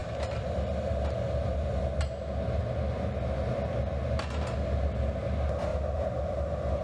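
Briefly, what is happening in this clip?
Steady mechanical drone of the glassworks furnace and its blower running, with a few sharp clinks of metal tools on the steel bench.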